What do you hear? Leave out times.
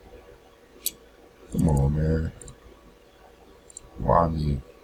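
A few faint, sharp computer mouse clicks spread through near silence, with two short low murmurs of a man's voice between them.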